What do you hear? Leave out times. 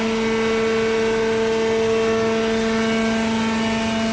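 Hydraulic cardboard baler's electric motor and hydraulic pump running, a steady pitched hum with overtones.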